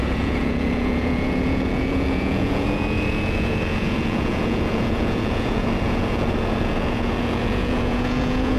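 Ducati Panigale V4S's V4 engine, breathing through an Akrapovic full-system exhaust, pulling hard under acceleration in third gear. Its pitch climbs slowly and rises faster near the end.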